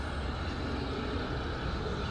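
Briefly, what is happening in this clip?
Steam train approaching at slow speed, a steady low rumble.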